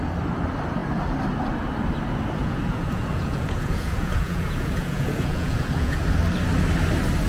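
City street ambience: a steady low rumble of distant traffic, with a single sharp click near the end.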